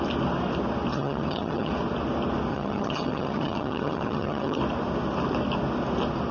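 Biting kernels off a cob of corn on the cob and chewing them, with small irregular crunchy clicks.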